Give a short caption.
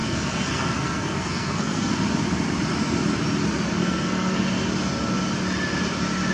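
Diesel excavator engines running steadily.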